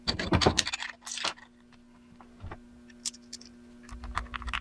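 Small Phillips screwdriver working a tiny screw on the back of a plastic handheld radio, with light clicks and taps of the tool and the clip being handled. A cluster of clicks in the first second and a half, a few single ticks after, then a run of quicker ticks building near the end.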